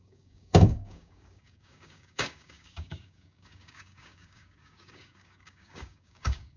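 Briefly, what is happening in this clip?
Kitchen work: water splashing and dripping in a sink, with scattered clinks and knocks of kitchenware.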